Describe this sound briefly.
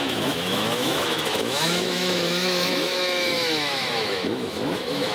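Hard enduro dirt bike engines revving up and down repeatedly.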